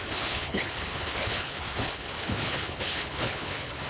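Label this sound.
fabric rustling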